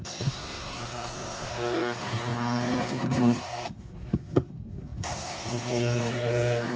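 Small handheld electric cutter buzzing as its blade is worked into a cardboard box, a tool not really made for cardboard. It runs in two stretches of a few seconds each, with a short break and a few clicks near the middle.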